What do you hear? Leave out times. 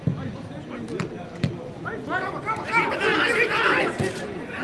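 Footballers calling and shouting to each other during a passing drill, several voices overlapping.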